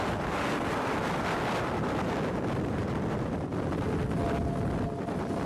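Strong tornado wind buffeting the camera microphone: a loud, steady rushing noise.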